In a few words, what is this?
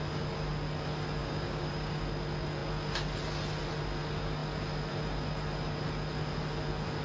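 hum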